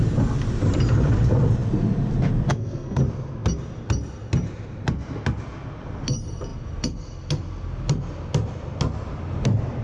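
Hammer driving nails into timber formwork boards: steady blows about two a second, starting a couple of seconds in, some with a short metallic ring.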